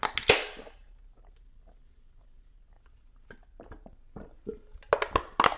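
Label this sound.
soda can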